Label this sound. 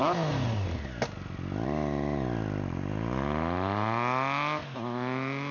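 motorcycle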